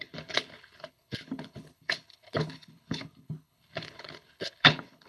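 A deck of tarot cards being shuffled by hand: irregular papery riffles and slaps, the sharpest about four and a half seconds in.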